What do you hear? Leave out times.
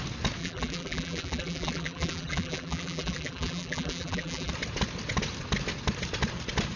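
Single-cylinder hopper-cooled STRONG Type A stationary kerosene engine (2.5 hp, 700 rpm) running with a steady train of regular firing beats.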